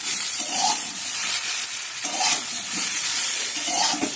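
Vegetables frying in a metal kadai, sizzling steadily while a metal spatula stirs and turns them, scraping the pan a few times at roughly even intervals.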